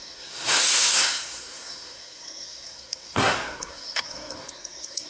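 A firework goes up with a brief whooshing hiss, bursts with one sharp bang about two seconds later, and its stars then crackle with scattered sharp pops.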